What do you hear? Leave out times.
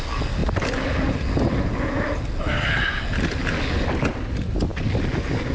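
Wind rushing over the microphone and tyre rumble from a mountain bike riding a dirt jump line, with scattered knocks as the bike lands and rolls over bumps.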